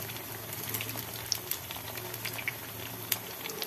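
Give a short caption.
Battered pakoras deep-frying in hot oil: a steady sizzle with frequent sharp crackles and pops.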